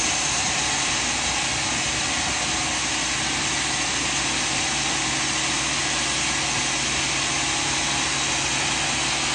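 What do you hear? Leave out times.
Sawmill machine running with a steady, even engine drone.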